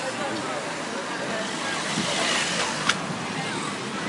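Outdoor background: indistinct voices over a steady rushing noise, with a single sharp click about three seconds in.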